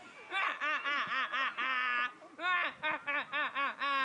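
A girl laughing hard in quick, repeated high-pitched bursts: one long fit from about half a second in, a brief break a little after two seconds, then a second fit.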